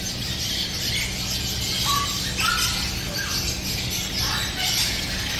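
Many small cage birds chirping and squeaking together in a crowded aviary, short high notes overlapping without pause. The sound breaks off for an instant near the end.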